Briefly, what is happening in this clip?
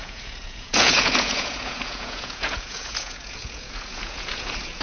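Mountain bikes ripping past one after another on a dry dirt trail, knobby tyres scrubbing and skidding through loose dirt.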